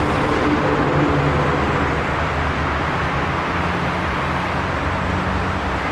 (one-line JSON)
{"title": "Tehran Province, Tehran, Dead End, Iran - Traffic", "date": "2013-07-29 00:39:00", "latitude": "35.73", "longitude": "51.42", "altitude": "1314", "timezone": "Asia/Tehran"}